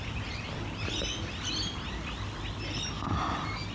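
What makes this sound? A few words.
bird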